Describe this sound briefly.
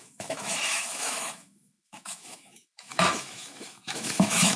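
Cardboard box, paper cards and a leather knife sheath being handled: irregular rustling, scraping and sliding.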